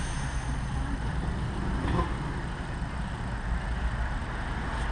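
Thin hiss of compressed air at the oil primer's pressure regulator, which fades out under a second in as the regulator is turned back down, over a low steady hum.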